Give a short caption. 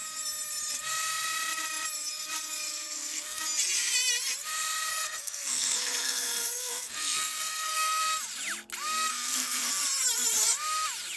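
Angle grinder with a cutoff wheel cutting through a sheet-steel electrical box lid: a steady high whine over a harsh hiss, the pitch sagging each time the wheel bites into the metal.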